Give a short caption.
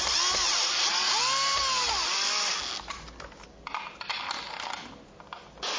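Cordless electric screwdriver driving a screw to fasten a 3D-printed bearing support.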